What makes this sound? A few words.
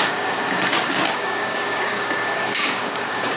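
dog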